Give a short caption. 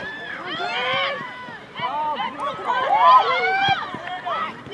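Several voices at a soccer game shouting and calling out over one another, with no clear words.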